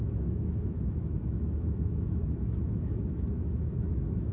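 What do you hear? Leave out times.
Steady low rumble of jet airliner cabin noise in flight: engine and airflow noise heard inside the cabin from a window seat over the wing.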